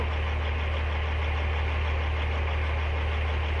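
Semi truck's diesel engine idling: a steady low rumble with an even pulse.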